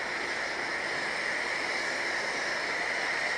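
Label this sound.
steam locomotive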